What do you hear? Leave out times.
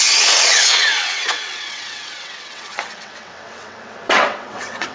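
AEG electric mitre saw (drop saw) cutting through a thick treated-pine sleeper.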